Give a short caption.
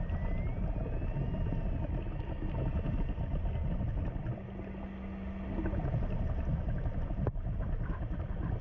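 Muffled underwater noise: a steady low rumble with a faint hum, dropping briefly a few times.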